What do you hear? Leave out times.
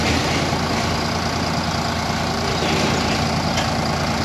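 Sonalika DI 750 tractor's diesel engine running steadily under load as its hydraulics tip a trolley full of mud, the engine note shifting a few times.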